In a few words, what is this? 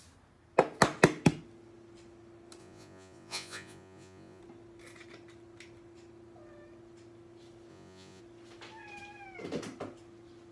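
cat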